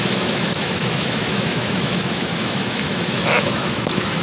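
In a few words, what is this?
clicks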